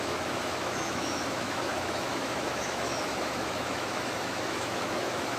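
Steady rushing of water running into an outdoor fish tank from its inflow pipe, with a few faint high chirps about a second and two and a half seconds in.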